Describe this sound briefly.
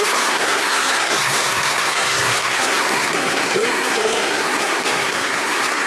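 Audience applauding in a school gymnasium: many hands clapping steadily as a dance ends.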